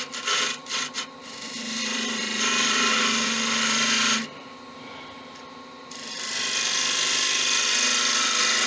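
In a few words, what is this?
wood lathe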